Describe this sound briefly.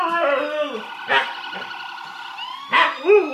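Siberian husky howling and yodelling: clusters of short up-and-down yips.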